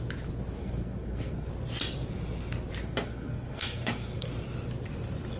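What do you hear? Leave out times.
Plastic retainers on a Honda mower's fabric grass bag being unhooked from its metal wire frame: faint scattered clicks and snaps with rustling of the bag's fabric.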